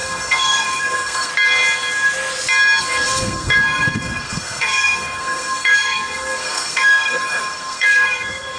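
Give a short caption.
Bell of the steam locomotive Pere Marquette 1225, a 2-8-4 Berkshire, ringing in steady, evenly spaced strokes as the engine moves, over the hiss of escaping steam.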